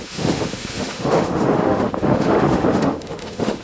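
Gritty rustling of thermite rail-welding powder being poured from a plastic bag into the weld crucible, building up in the middle and tailing off near the end.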